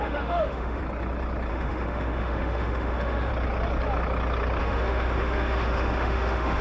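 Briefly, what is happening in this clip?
Large truck's diesel engine running at idle.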